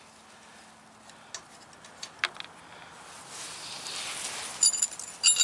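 A few faint handling clicks and a rustle, then two bright, ringing metallic clinks about half a second apart near the end: a steel combination wrench being handled.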